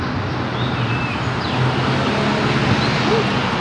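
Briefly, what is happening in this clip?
Steady outdoor city-park background noise with the low rumble of distant traffic and a few faint bird chirps, picked up on a phone microphone.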